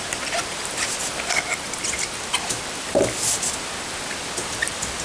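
Rottweiler gnawing on a ribbed chew toy: scattered small clicks and scrapes of teeth on the chew, a sharp click a little under one and a half seconds in, and a dull thump about three seconds in.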